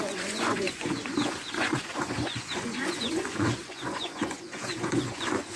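Poultry-farm chickens clucking in short, wavering calls, with short high chirps throughout and a few sharp clicks.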